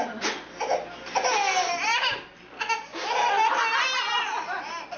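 A toddler laughing in repeated bursts, with adults laughing along. The longest run of laughter comes about three seconds in.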